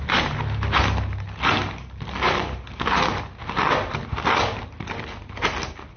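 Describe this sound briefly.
Masking tape being pulled off the roll in ripping strips and pressed around an aluminium-foil-covered form, the foil crinkling under the hands.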